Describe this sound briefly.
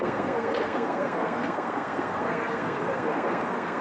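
Indistinct voices talking over a steady outdoor background hum.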